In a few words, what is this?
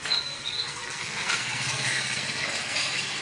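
motorcycle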